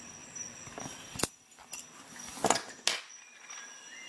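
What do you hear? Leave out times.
Small metal tool parts, a hex bit and socket adapter, clicking sharply as they are handled and fitted together.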